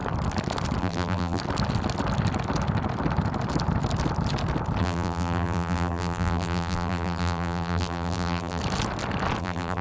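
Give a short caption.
Steady low rumble under a dense crackling noise: an ambient soundscape drone.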